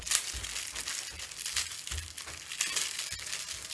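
Crinkly snack packaging being pulled open by hand to get at a small wrapped cake, an irregular run of crackles and rustles.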